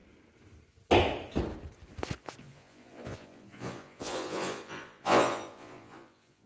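Cat playing with a foam earplug on a tile floor, making irregular knocks and scuffs as it bats at and scrabbles after it. The loudest is a sudden knock about a second in.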